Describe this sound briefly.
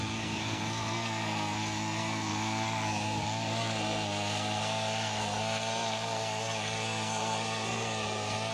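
Small engine of a walk-behind power weeder running steadily under load while it tills the soil.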